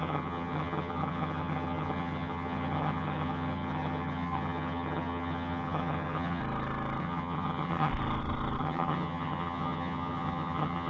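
Engine of a motorized outrigger banca running steadily under way, an even drone, with a few brief louder bumps about eight seconds in.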